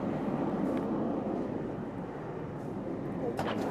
Rifredi railway station, Firenze, Italia - jumping on the train
Jumping on the train from Rifredi railway station. the station is more quiet than others, but noise from the the train brakes when stopping is really disturbing to our ears...